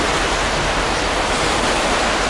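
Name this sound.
ocean waves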